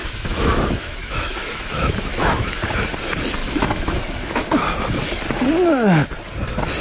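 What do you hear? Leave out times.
Mountain bike rattling and knocking over a rough downhill trail, its tyres rumbling continuously.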